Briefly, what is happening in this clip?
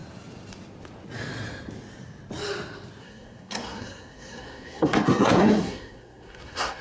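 A door being tried and banged in a reverberant corridor: a series of knocks and thuds.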